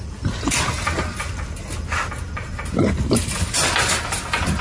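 Trapped wild hogs grunting and moving about inside a wire trap, with sharp knocks about half a second in and about three and a half seconds in, and the loudest low grunt about three seconds in.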